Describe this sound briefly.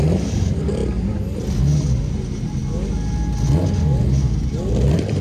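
Drag-race car engines revving in repeated quick blips, the pitch rising and falling each time.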